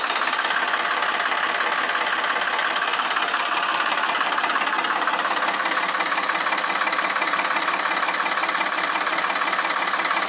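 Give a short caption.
Old farm tractor engine idling steadily, freshly restarted after sitting about a month.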